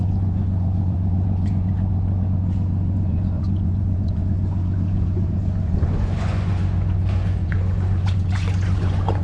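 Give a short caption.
A boat engine runs steadily with a low, even hum. Over it, small water splashes and drips.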